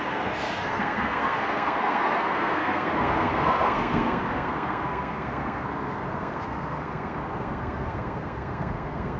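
Road traffic passing close by: a steady rush of tyre and engine noise that swells to its loudest about three and a half seconds in, then settles into an even hum.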